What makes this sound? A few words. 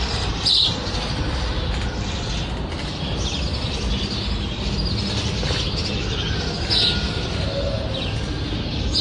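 bird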